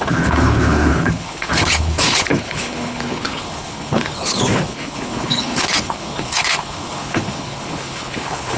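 About ten sharp, irregular clicks over a faint background, with a low rumble through roughly the first two seconds.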